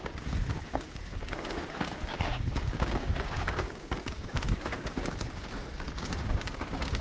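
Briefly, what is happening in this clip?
Mountain bike riding fast down a dry, leaf-covered dirt trail: tyres crunching through fallen leaves, with constant rattling and knocking of the bike over bumps. Wind rumbles on the microphone.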